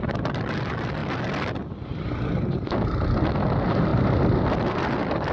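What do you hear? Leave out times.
Wind buffeting the microphone on a moving TVS Raider 125 motorcycle, a steady rush with crackling gusts. The motorcycle's running and road noise sit underneath.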